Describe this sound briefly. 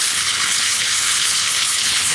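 Diced beef sizzling and frying in a small cast-iron pot while being stirred with a silicone spatula.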